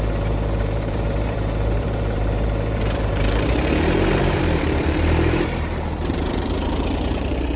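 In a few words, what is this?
tractor engine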